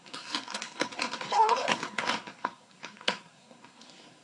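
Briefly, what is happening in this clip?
Large plastic crisp packet crinkling and crackling in a toddler's hands, in fits and starts.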